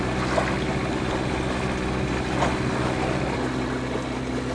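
Sailboat's engine running steadily as the boat motors through calm water, with water swishing past the hull and a few small splashes. The engine note shifts slightly about three and a half seconds in.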